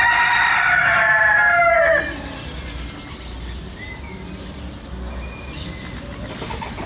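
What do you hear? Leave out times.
A rooster crowing.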